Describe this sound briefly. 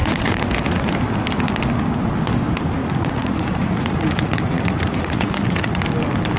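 Rain falling on an open umbrella overhead, the drops striking it in a dense run of sharp ticks over the hiss of rain on wet pavement.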